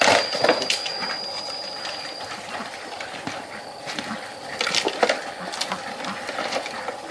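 A loud sharp crack about half a second in, followed by a few lighter cracks and knocks, with another cluster about halfway through. A thin steady high-pitched whine runs underneath and fades out about two and a half seconds in.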